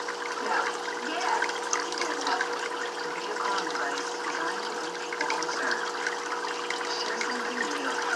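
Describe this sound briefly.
Steady trickling, bubbling water with many small irregular splashes and a constant hum underneath.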